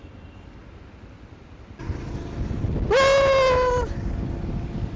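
Wind and road rumble on a motorcycle, which gets louder about two seconds in as the bike speeds up. A vehicle horn then sounds once for about a second: one steady, loud tone that bends up slightly as it starts.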